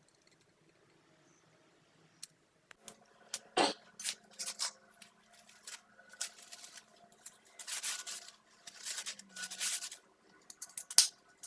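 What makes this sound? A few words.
plastic bag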